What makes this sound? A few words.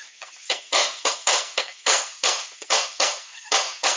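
hammer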